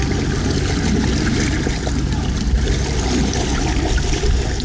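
Sea water lapping and washing among shoreline rocks: a steady wash with a low rumble and small scattered clicks and splashes, and one sharper knock a little past halfway.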